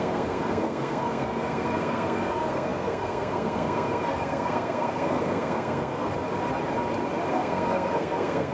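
Electric rack train of the Montenvers line running uphill on its Strub rack, heard from the front of the car: a steady running noise with a steady high whine.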